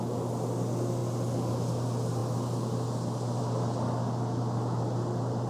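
Steady drone of factory machinery: a constant hiss with a low, even hum underneath.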